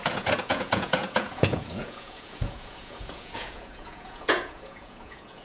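Wire whisk beating thin malawax batter in a stainless steel bowl, the rapid strokes clicking against the metal about five times a second, then stopping about one and a half seconds in. A couple of single knocks follow.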